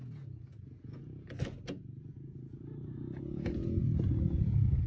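Camper door latch and screen door clicking a couple of times as the door is opened, followed by a low rumble that swells over the last two seconds.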